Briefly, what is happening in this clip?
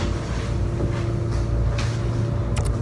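Classroom room tone while students copy notes: a steady low hum with scattered small clicks and a few sharper knocks.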